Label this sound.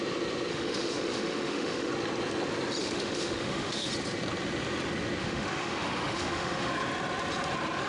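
RC truck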